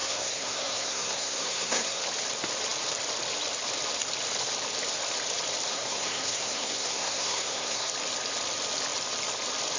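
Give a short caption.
Water pouring steadily from a pump-fed spray bar down a 3-foot test sluice and splashing into the catch tub below, a constant rushing hiss.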